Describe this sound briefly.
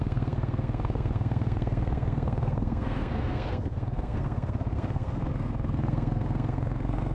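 Royal Enfield motorcycle engine running steadily at road speed, its exhaust heard close to the microphone.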